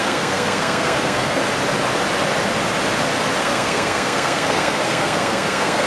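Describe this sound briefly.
Fish-processing line.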